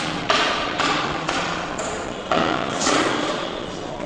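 Chalk writing on a blackboard: a run of scratchy strokes, each starting with a sharp tap, about two a second.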